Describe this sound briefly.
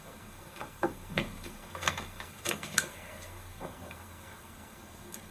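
Scattered light clicks and taps from handling a roll of red double-sided foam mounting tape and scissors on a tabletop while small pieces are cut and peeled.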